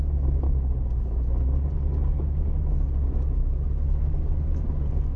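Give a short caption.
Jeep engine and drivetrain running at low speed on a rough dirt trail, a steady low rumble that swells and eases with the throttle, with occasional knocks as it rides over bumps, heard from inside the cab.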